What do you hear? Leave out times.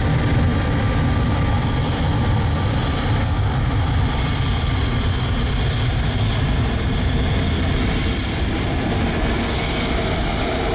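Boeing 777's twin GE90 jet engines spooling up for takeoff.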